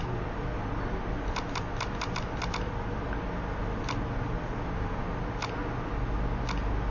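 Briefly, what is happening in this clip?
Computer mouse button clicking.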